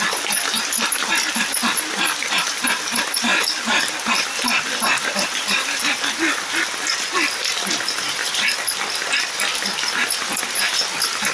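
A man breathing hard and fast, short forceful breaths with voiced grunts and cries, about three a second, as in a 'fire breath' pranayama exercise. Rain falls steadily behind.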